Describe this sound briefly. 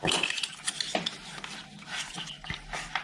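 Hands handling the wiring and electrical connectors on top of a car engine.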